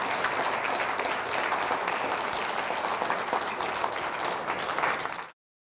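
Audience applauding: dense, steady clapping from a full hall that cuts off abruptly near the end.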